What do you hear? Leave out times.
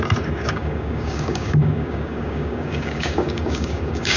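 Plastic puzzle-toy pieces being handled and fitted together: scattered sharp clicks and taps.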